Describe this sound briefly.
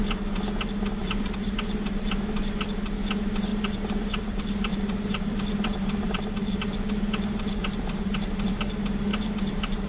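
A steady low hum with a fast, even ticking running through it.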